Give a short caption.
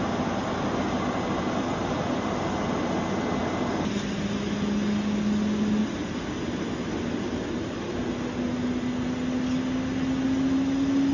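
Steady noise of jet aircraft engines running on a carrier flight deck.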